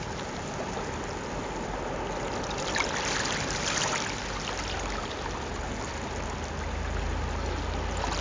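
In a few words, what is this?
sea waves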